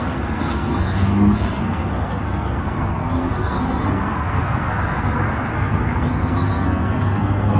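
Steady outdoor background rumble with a few faint, short songbird chirps.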